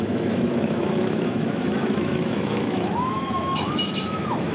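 Steady rumble of motorcycle and vehicle engines at a motorcycle parade. About three seconds in, two short siren-like tones each rise, hold and fall.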